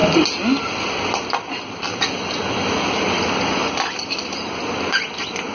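Kitchen handling sounds: water sloshing faintly in a steel bowl, with a few sharp clicks and knocks about one and a half seconds in and again near the end, over a steady background hiss.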